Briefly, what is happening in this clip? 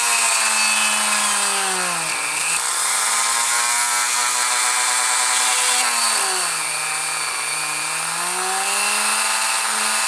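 Rotary tool with a flex-shaft handpiece running at speed, a steady whine, reaming out a screw hole in plastic.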